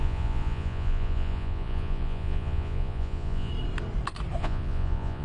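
A steady low rumble, with a few sharp clicks about four seconds in.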